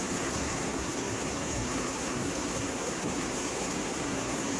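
Hot oil sizzling steadily as masala-coated anchovies (nethili) deep-fry in a shallow pan.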